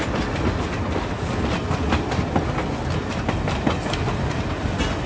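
Excursion train rolling past at moderate level, with a steady low rumble and irregular clicking and clattering of steel wheels on the rails.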